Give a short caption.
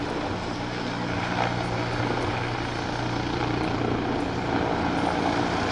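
AgustaWestland A129 Mangusta attack helicopter flying overhead.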